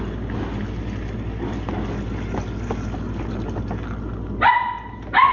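Water poured from a vessel into a pressure cooker of toor dal and bay leaves, a steady splashing stream. Near the end, two short, high yelps about a second apart, like a small dog's.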